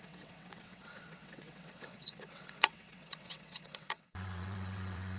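Scattered small metallic clicks and taps of an Allen key working the bolts on a paramotor's propeller hub. About four seconds in, the sound cuts abruptly to the steady drone of a paramotor engine running.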